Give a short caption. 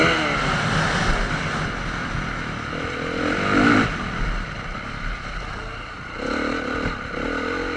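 Honda motocross bike's engine revving up and falling back again and again as it is ridden over a dirt track, with wind on the microphone and a few sharp knocks from bumps.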